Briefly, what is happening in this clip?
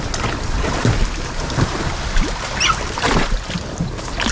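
Irregular crackling, rustling and scraping of mangrove branches and roots as the boat is pushed among them and a line is tied to a branch, over a steady rumble of wind on the microphone.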